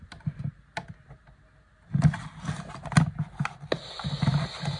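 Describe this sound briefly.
Small plastic slide switches on a Sanyo M-GR62 portable cassette radio clicking and being handled.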